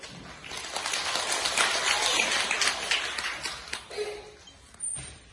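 Audience applauding: clapping swells about a second in and dies away after about four seconds.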